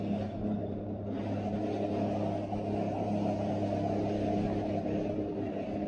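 Jet ski engine running steadily under way, a continuous drone with rushing noise mixed in. The sound is dull, with little above the low and middle range.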